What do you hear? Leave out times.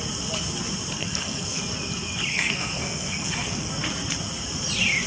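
Steady, high-pitched insect chorus droning throughout.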